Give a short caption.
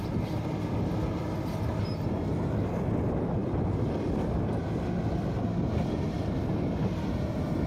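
Komatsu PC300LC crawler excavator travelling on its steel tracks: the diesel engine runs steadily under the clanking of the track links, with a few brief high squeals from the running gear.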